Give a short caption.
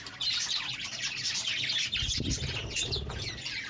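Budgerigars chattering and chirping continuously, a dense warbling flock chatter with no pauses, with a few brief low thumps.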